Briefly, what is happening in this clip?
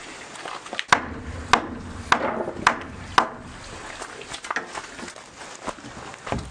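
Hammer blows on wood as a length of timber is hammered onto a wooden post. Sharp knocks come in bursts of four or five.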